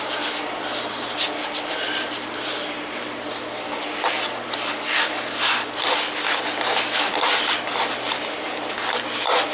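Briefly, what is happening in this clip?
Hands rolling and rubbing brioche dough into strands on a bamboo wooden cutting board.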